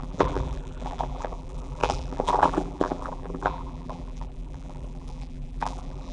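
Scattered taps, clicks and knocks of lab equipment being handled on a bench: a cardboard box and a motion sensor with its cable are picked up and set down. The knocks come thickest about two to three and a half seconds in.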